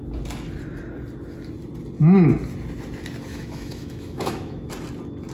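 A man eating a potato pancake gives a short hummed "mmm" of approval, its pitch rising then falling, about one and a half seconds in. Otherwise there is quiet room tone, with a soft tap later on.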